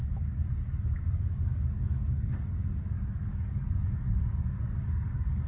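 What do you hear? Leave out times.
Wind buffeting the microphone, a steady low rumble.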